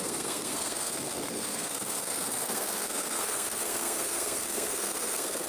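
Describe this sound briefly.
Turbine helicopter lifting off and climbing away.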